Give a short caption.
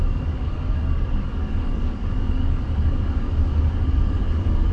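Road and tyre noise inside the cabin of a Jaguar I-Pace electric car driving on a city street.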